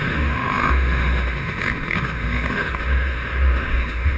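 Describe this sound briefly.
Single-cylinder two-stroke engine of a 2005 Honda CR250R dirt bike revving up and down under way on a sandy track, with wind rushing over the microphone.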